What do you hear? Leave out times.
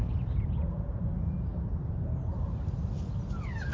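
Outdoor ambience: a steady low rumble of wind or distant traffic.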